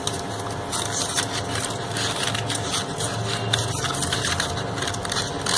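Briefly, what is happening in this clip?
Crepe paper rustling and crinkling in irregular small crackles as hands bend paper flowers and leaves on a wire stem, over a faint steady hum.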